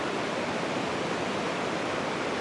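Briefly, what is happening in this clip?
Steady rushing of moving water, like a mountain stream running nearby, an even noise that does not change.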